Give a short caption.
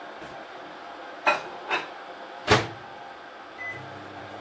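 Clicks and knocks of a microwave oven being loaded and its door shut.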